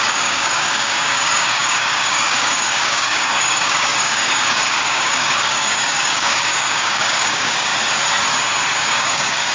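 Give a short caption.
Corded stick vacuum cleaner running steadily: an even rushing hiss with a thin, steady high-pitched whine over it, and a few faint clicks as the head moves over the hard floor.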